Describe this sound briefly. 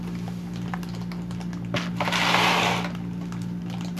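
Glass bead bracelet clicking as it is handled and set down on a capiz shell placemat.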